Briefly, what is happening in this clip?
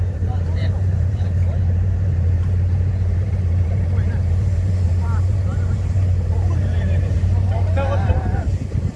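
A small engine running steadily at a constant speed, a low even drone, with people's voices talking and calling out over it at times.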